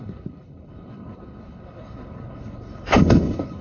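Tripod-mounted heavy machine gun firing a short burst of about three shots a little more than three seconds in, each shot sharp with a ringing echo after it.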